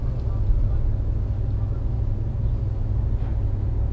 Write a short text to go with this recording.
nachmittags im garten, das rauschen der lüftungsanlage des angrenzenden restaurants und die klingel der küche, die eine fertiggestellte mahlzeit markiert, fieldrecordings international: social ambiences, topographic fieldrecordings